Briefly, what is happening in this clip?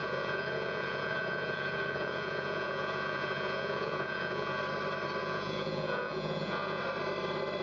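Kubota BX sub-compact tractor's three-cylinder diesel engine running steadily.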